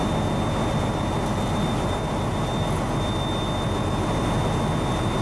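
Semi-truck diesel engine idling in the cab with the heater fan blowing, under a steady high-pitched low-air warning buzzer: the air brake system's pressure is still below the warning level while the compressor builds it up.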